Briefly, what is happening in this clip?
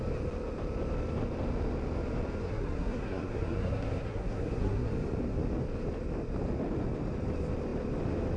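Motorcycle riding at steady road speed, heard from the rider's helmet: the engine runs under load, its pitch drifting up and down a little through the bends, under heavy wind rush on the microphone.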